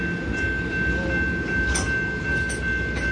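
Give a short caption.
Railroad passenger coaches rolling past.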